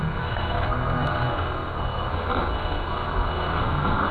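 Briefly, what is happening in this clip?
A vehicle reversing alarm sounding in evenly spaced beeps of one steady pitch, over a constant low rumble. A few sharp clicks come through as the magnetic sweeper rolls over the grass and picks up metal bits such as bottle tops.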